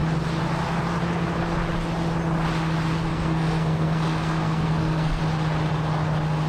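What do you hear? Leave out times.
Caterpillar D8K crawler dozers' diesel engines running steadily, a constant deep drone with the noise of the machines working over it.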